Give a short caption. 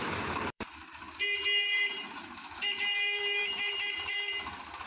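A tractor's diesel engine running as it tows a concrete mixer trailer.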